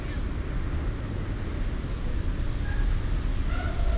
Walking in the Park, wind and Leaves, Dog, Binaural recordings, Sony PCM D100+ Soundman OKM II